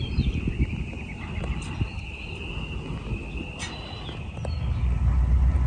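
Outdoor ambience: a few short bird chirps over a steady high-pitched trill that fades out about two-thirds of the way through. Under it is a low wind rumble on the microphone that grows louder near the end.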